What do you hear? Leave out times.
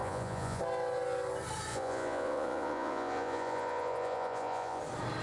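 BNSF GE ES44AC diesel locomotive sounding its multi-chime horn as it passes close by.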